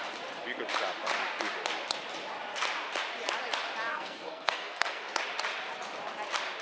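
A group of cheerleaders clapping their hands, sharp claps several a second and not in unison, over a background of chattering voices.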